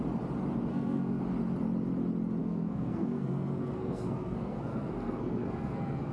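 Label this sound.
siren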